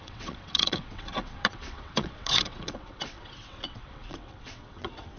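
Irregular light clicks and knocks of hands and tools working plastic clips and engine-bay parts, over a faint low hum.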